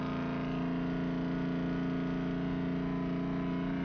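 Heavy truck's diesel engine pulling at steady revs while driving, heard from inside the cab as a loud, even drone that does not change pitch.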